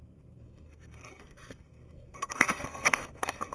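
Rustling and scraping close to the microphone, starting about two and a half seconds in as a run of loud crackles and scrapes after a quiet start.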